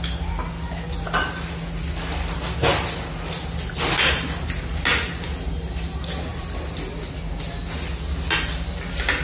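Eating rice by hand from plates: scattered light clinks and taps of fingers on the plates, the loudest about four seconds in, with soft eating noises, over a steady low hum.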